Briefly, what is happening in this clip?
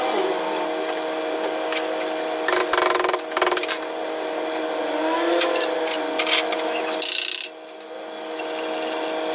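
Workshop handling noise: scattered clicks and knocks over a steady hum.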